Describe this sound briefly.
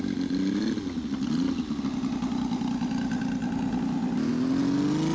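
RC model biplane's engine.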